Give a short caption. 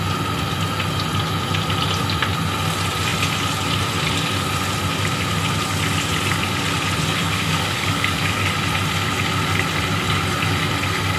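Flour-coated chicken pieces sizzling and crackling in hot oil in a wok, over a steady low hum.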